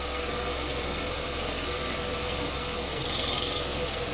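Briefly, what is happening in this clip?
Scroll saw running steadily, its blade cutting through paper-backed plexiglass (acrylic) around a gear's teeth.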